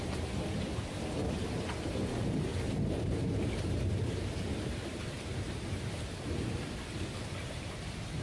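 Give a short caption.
Steady rain falling, with two long rolls of low thunder rumbling through it.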